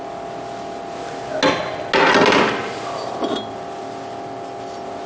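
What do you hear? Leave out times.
Metal exhaust pipes knocking and clinking lightly as gloved hands pick them up off a plastic cart top.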